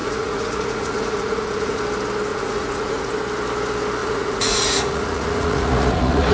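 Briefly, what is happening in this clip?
XSharp tool-sharpening grinder running its automatic sharpening cycle on a punch-press die: the grinding-wheel spindle and coolant spray run steadily.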